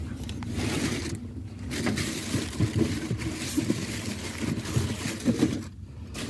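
Handling noise: cloth rubbing and scraping over the phone's microphone, with irregular crackles and small knocks as it is carried against the body.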